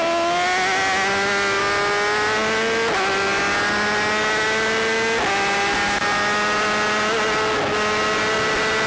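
Superbike engine heard onboard, accelerating hard out of a corner, its pitch climbing steadily and dropping sharply at upshifts about three and about five and a half seconds in, over wind noise.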